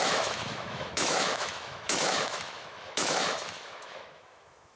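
Four shots from a Sig Sauer P556 pistol in 5.56 NATO, fired about one a second. Each shot trails off in a long ringing echo.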